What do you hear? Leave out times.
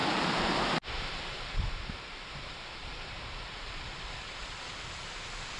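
Steady rushing noise of water, even and unbroken.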